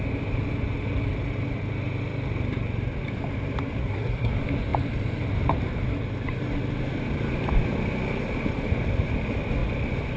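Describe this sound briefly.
Honda Foreman 500 ATV's single-cylinder four-stroke engine running steadily under way, with a few sharp knocks along the way.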